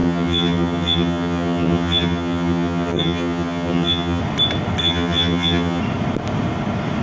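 Keys on a Furuno ECDIS keyboard pressed one at a time as a name is typed, each press giving a short high beep with a click, about nine in all at an uneven pace. Two louder dull knocks come about three and six seconds in, over a steady background hum.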